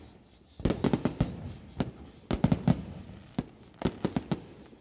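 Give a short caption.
Firecrackers and fireworks going off in a rapid, irregular string of sharp bangs and pops.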